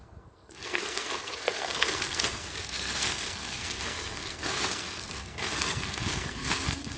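Thin plastic packaging bag crinkling and rustling as hands pull it open and unwrap it. The crinkling starts about half a second in and goes on with irregular louder crackles.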